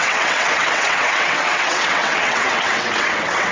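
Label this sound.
applause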